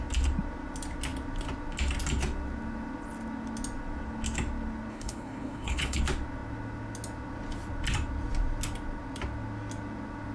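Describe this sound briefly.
Computer keyboard keys tapped in irregular short clusters, Blender shortcut keystrokes, over a faint steady hum.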